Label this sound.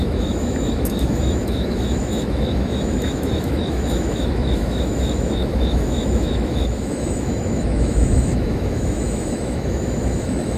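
insects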